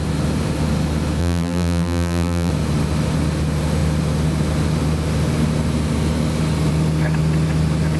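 Light aircraft's piston engine and propeller droning steadily in cruise, heard inside the cockpit.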